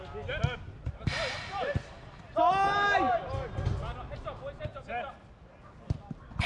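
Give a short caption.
A football being kicked and thudding on an artificial-grass pitch in a five-a-side game: sharp knocks scattered through.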